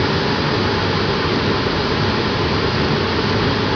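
Steady road noise inside a moving car's cabin: tyre and wind rumble with a hiss over it, unbroken and even in level.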